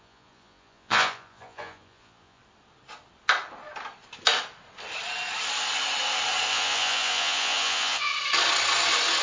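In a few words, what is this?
drill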